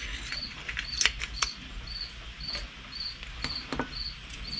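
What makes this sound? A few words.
carburetor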